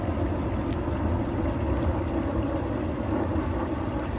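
Wind buffeting the microphone: a steady low rumble with no distinct tones.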